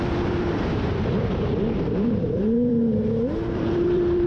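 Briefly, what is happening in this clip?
Jet ski powered by a Kawasaki 1100 two-stroke engine, running under throttle.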